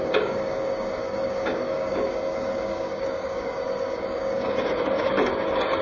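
Skil benchtop drill press running steadily as its bit drills a screw hole through the corner of a stack of plywood.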